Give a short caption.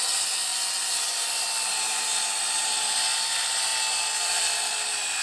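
Milwaukee circular saw running steadily as its blade cuts through a Douglas fir board.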